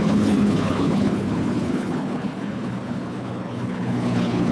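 A motor vehicle's engine running steadily at low speed over street noise, its pitch rising slightly near the end.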